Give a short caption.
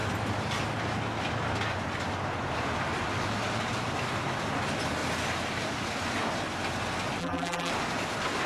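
Volvo demolition excavator at work on a building: a steady engine drone.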